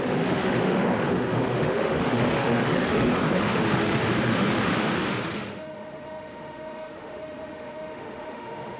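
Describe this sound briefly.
Electric freight trains passing.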